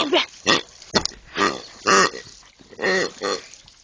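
Grunting toy pig oinking in short, irregular squeezes, about eight in a row, as a German Shepherd bites and chews it.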